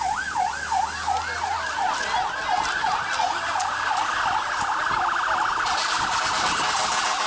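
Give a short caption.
Fire truck siren in a fast warble.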